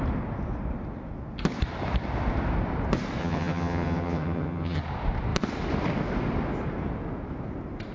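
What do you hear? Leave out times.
Aerial fireworks shells bursting overhead in a professional display.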